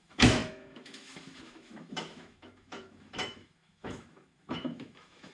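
A Fimco ATV broadcast spreader being set onto its steel tube bracket: a loud metal clank with a brief ring about half a second in, then a series of lighter knocks and rattles as it is shifted into place.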